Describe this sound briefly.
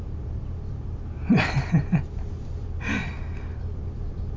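Steady low hum of room noise.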